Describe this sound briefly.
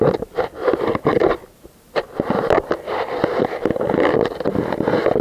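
Muffled underwater rushing and sloshing picked up through a waterproof camera housing as it moves through the water, with scattered clicks and knocks.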